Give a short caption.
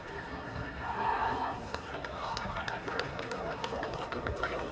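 Shouting from soccer players and spectators across the field.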